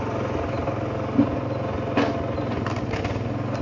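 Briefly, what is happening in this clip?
Kinetic HD Super Split flywheel log splitter's small engine running steadily.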